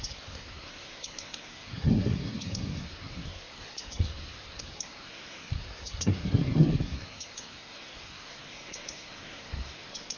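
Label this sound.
computer mouse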